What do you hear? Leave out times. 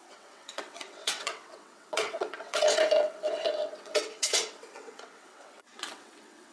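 Water poured from a filter pitcher into a Nespresso coffee machine's clear plastic water tank, the pitch of the pour rising as the tank fills. Around it are clinks, knocks and clicks of the tank, its hinged lid and the pitcher being handled.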